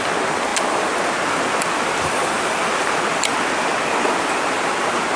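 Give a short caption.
Shallow stream running over rocks as a steady rushing of water.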